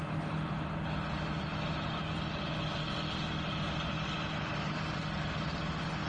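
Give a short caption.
Engine running steadily at a constant speed, a low even hum.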